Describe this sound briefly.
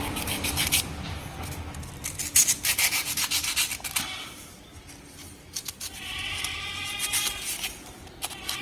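Emery sheet rubbed rapidly back and forth over the electrode end of a motorcycle spark plug, a dry scraping of many quick strokes, scouring blackened deposits off the plug.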